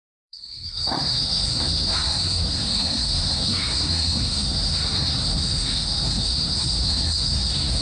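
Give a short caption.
Insects droning steadily at a high, even pitch, with a low rumble underneath. A few faint short chirps come through.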